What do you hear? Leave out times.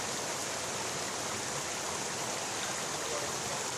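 Rocky mountain stream flowing in small cascades over boulders: a steady, even rush of water.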